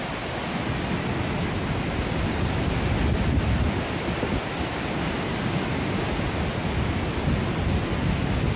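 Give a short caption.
Dettifoss waterfall's heavy, steady rushing water, heard close to the brink, with wind gusting against the microphone as low rumbles.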